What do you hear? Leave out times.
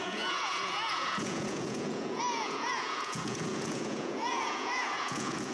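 Futsal being played on a wooden sports-hall floor.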